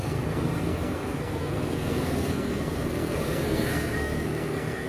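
Road traffic passing close by: motorbike and car engines running with a steady low hum and road noise, and a faint high whine coming in about three and a half seconds in.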